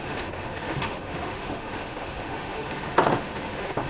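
Electrical wires and a lamp holder being handled on a wooden table: a few light clicks and knocks, the loudest about three seconds in, over a steady low background rumble.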